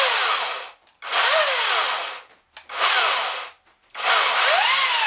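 Atlas 80V cordless brushless electric chainsaw run unloaded on its variable-speed trigger in four short bursts, the motor and chain whirring up in pitch and winding back down each time the trigger is squeezed and let go. The last burst is the longest and goes highest.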